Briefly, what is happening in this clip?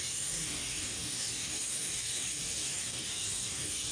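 Steady hiss of compressed air from a gravity-feed spray gun spraying car paint.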